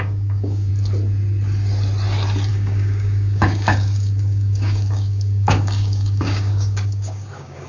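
Wooden spatula scraping and knocking against a nonstick frying pan as thick pumpkin halva is stirred until it comes away from the pan, with a few distinct knocks. A steady low hum runs underneath and drops away near the end.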